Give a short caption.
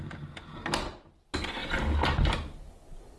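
Tilt-head stand mixer and its stainless steel bowl being handled: a run of clicks and metal knocks as the head is worked and the whisk is lifted out.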